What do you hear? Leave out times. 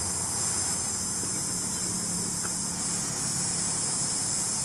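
Forest insect chorus: a loud, steady, high-pitched buzzing drone.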